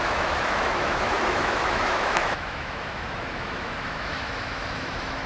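River water rushing over shallow riffles, a steady hiss; just under two and a half seconds in it drops suddenly to a fainter, more distant rush.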